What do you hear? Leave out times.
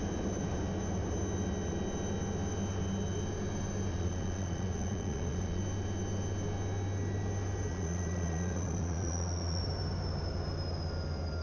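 Alouette III helicopter's turbine and rotor running steadily, with a high turbine whine over a deep rotor drone.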